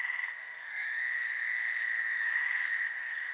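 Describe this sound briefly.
Chorus of about ten Fowler's toads buzzing in overlapping calls, a continuous sound that swells and dips.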